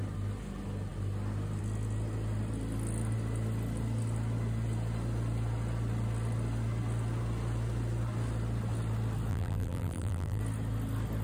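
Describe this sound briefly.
Outboard motor of a launch running steadily at an even speed, a constant low drone.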